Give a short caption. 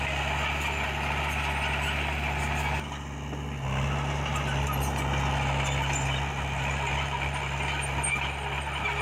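Small Komatsu crawler bulldozer's diesel engine running steadily under load, with its steel tracks clanking and rattling as it moves.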